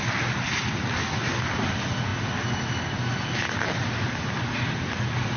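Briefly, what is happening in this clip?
Steady indoor background noise of a supermarket: an even hiss with a low hum under it, with no distinct events.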